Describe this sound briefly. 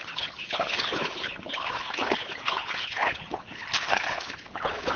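Water splashing and sloshing around someone wading in a flooded paddy.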